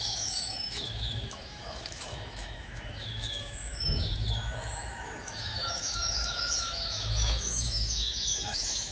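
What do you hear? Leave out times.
Hands squishing and kneading a raw ground-pork meatball mixture in a bowl.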